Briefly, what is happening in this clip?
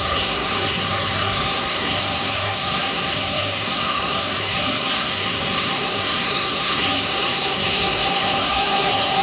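Electric 3 HP pulveriser (flour mill) running steadily while grinding wheat, a constant motor hum with a steady high whine.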